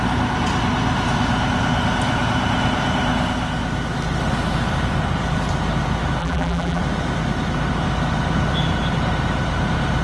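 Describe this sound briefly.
Fire engine's diesel engine running steadily at a constant speed.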